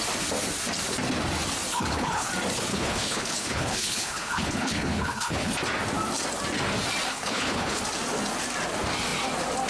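Fire hose spraying water onto a burning outbuilding: a steady, loud hissing rush of spray on the fire.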